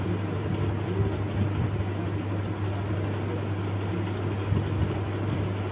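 Steady low hum over an even hiss of room noise, unchanging throughout.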